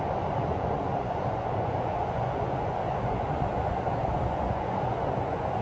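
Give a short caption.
Steady running noise of trains in an underground station, from a Keio train standing at the platform and the track beside it.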